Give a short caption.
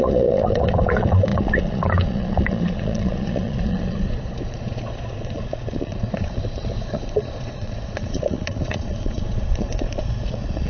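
Muffled underwater water noise with gurgling and bubbling.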